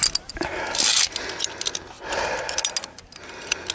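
Via ferrata carabiners clinking and scraping against the steel safety cable, a handful of sharp metallic clicks, as a climber moves along the cable.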